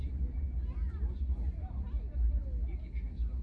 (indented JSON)
{
  "title": "Zhabei District, Shanghai - Line 10 (Shanghai Metro)",
  "date": "2013-11-25 13:09:00",
  "description": "from Hailun Road station to East Nanjing Road station, Binaural recording, Zoom H6+ Soundman OKM II",
  "latitude": "31.25",
  "longitude": "121.48",
  "altitude": "18",
  "timezone": "Asia/Shanghai"
}